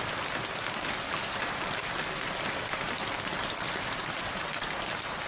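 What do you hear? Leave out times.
Steady rain falling into a shallow puddle of standing water: a constant hiss dotted with many small drop splashes and now and then a louder plink.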